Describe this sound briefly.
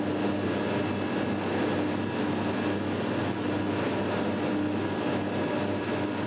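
Steady industrial drone of a steel mill's ladle furnace area: a constant noisy rumble with a low hum and a few steady tones over it.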